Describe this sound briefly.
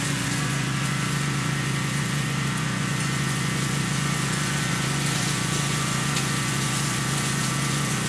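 Walk-behind brush mower's small engine running at a steady speed with a constant hum, starting abruptly.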